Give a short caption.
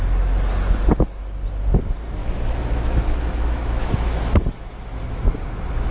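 Car cabin noise while towing a caravan: a steady low rumble from the engine and tyres, with occasional sharp knocks and clicks as the car rolls over the road.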